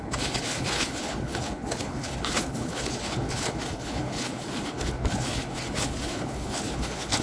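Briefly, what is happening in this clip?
A tissue wiping and rubbing around a laptop's fan bay: a faint, papery scratching with many small, irregular ticks.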